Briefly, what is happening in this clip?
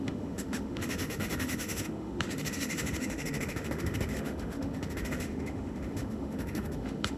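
Colored pencil scratching faintly across watercolor paper in many short, repeated strokes.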